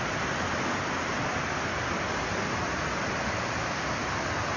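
Steady rush of the Mahanadi river in flood, its turbulent water churning and foaming below the barrage.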